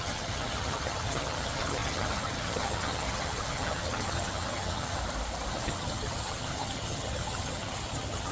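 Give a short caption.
Steady rush of running water, like a garden stream.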